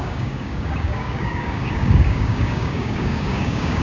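Street ambience heard while walking: wind buffeting the phone's microphone in uneven gusts, over distant motorcycle and car traffic.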